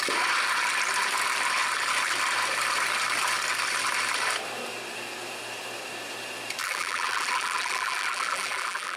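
Die-sinking EDM machine making a roughing cut at high power with a gear-shaped electrode: a harsh hiss of sparking that comes in three bursts with short pauses between them, over a faint steady machine hum that stops near the end.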